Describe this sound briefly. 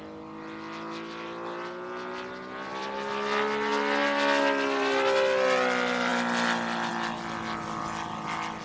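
Engine of a giant-scale RC model warbird droning in a low flyby.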